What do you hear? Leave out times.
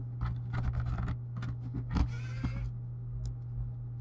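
Pen-style electric precision screwdriver whirring in four short bursts, each rising in pitch as the motor spins up, while backing screws out of a laptop's plastic bottom case. Small clicks of screws and handling come between the bursts, over a steady low hum.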